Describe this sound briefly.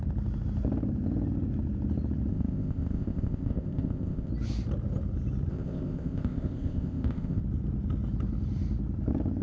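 Can-Am XMR 1000 ATV's V-twin engine running steadily while riding, its revs rising and falling a few times.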